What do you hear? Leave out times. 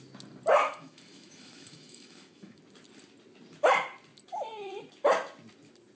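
Cocker spaniel puppy barking three short, sharp barks.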